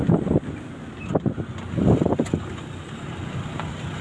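Wind buffeting the microphone at a moving vehicle's open window, over the vehicle's low running rumble. The gusts are uneven and loudest about two seconds in.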